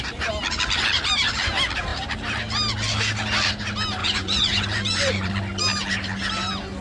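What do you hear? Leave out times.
A flock of black-headed gulls calling all at once, many harsh, arching cries overlapping.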